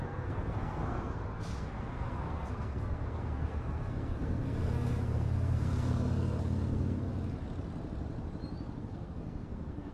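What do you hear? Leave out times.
Road traffic: cars passing steadily.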